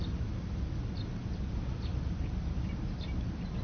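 Outdoor ambience: a few short, faint bird chirps about once a second over a low rumble, with a steady high-pitched whine.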